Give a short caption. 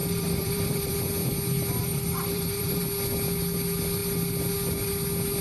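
CNC engraving machine spindle running at speed while its bit cuts lettering into an aluminium composite panel: a steady whine with a constant tone and high-pitched ringing over a dense cutting hiss, with a few faint ticks.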